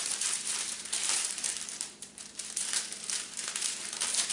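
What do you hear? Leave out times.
Clear plastic bag crinkling and crackling as it is handled and pulled open by hand to get at a frosted cookie.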